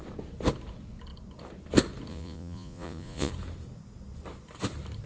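Sharp cracking clicks from the hip and lower back as the practitioner's hands press down on her hip during a prone chiropractic adjustment: about five pops at intervals of a second or so, the loudest a little over one and a half seconds in.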